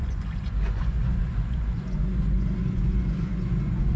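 Old desi copy of a Ruston stationary single-cylinder diesel engine running steadily, turning its flywheels and belt drive.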